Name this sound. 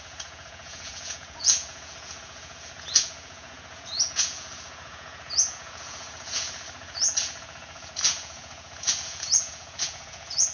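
blade chopping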